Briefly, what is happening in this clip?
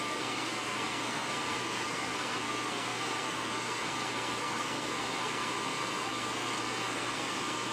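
Steady fan whir with a thin, high, unwavering whine, even and unchanging throughout.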